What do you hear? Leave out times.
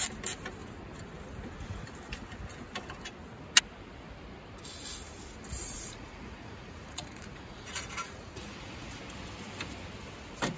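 Hand work on a car's front end: scattered clicks, clinks and knocks of tools and metal parts.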